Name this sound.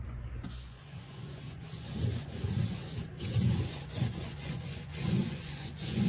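paint roller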